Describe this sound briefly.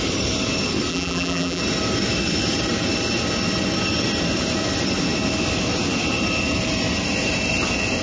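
Jet airliner's turbine running steadily: a loud, even rush with several steady high whining tones over it.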